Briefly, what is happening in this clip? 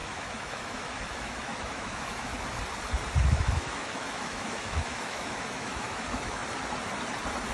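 Small stream rushing over rocks, a steady watery hiss that grows slowly louder as it is approached.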